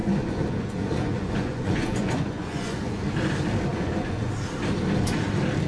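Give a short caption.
Toyohashi Railroad T1000 low-floor tram running on street track, heard from the cab.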